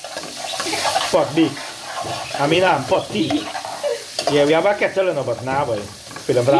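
Chopped onion, garlic, pimento and hot pepper sizzling in oil in a metal pot while a metal spoon stirs and scrapes them around, with pitched, voice-like sounds coming and going several times over the top.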